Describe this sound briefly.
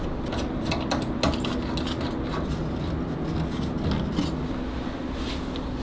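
Handling of violin ribs, blocks and a small metal clamp on a workbench.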